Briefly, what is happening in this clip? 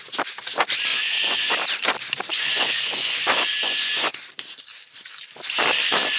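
Corded mixing drill turning a mud-mixer paddle through thick sand-mix mortar in a bucket, running with a steady motor whine.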